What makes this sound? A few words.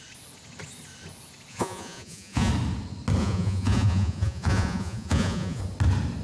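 floor thuds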